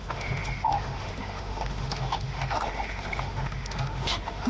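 Wooden masher squelching and clicking through cooked moong dal and ridge gourd in an aluminium pot, with a broody hen clucking softly a few times.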